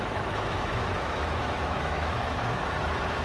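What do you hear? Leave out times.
Scania R440 truck's 12.7-litre inline-six diesel engine idling steadily.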